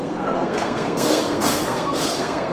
Połczyn-Zdrój, Polen - dining hall at "Gryf"
dinner is served in the dining hall at the sanatorium "Gryf", the din of the pottery, dishes, people echoe beautifully on the stone floor. "h2"recorder.